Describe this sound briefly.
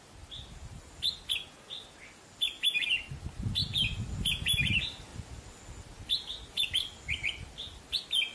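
Caged red-whiskered bulbul calling over and over.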